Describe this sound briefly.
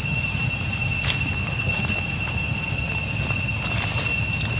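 Insects trilling in a continuous, steady high-pitched drone over a low background rumble.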